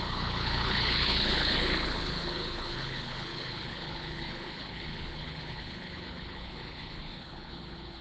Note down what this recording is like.
Small village, Binaural recordings, Sony PCM D100+ Soundman OKM II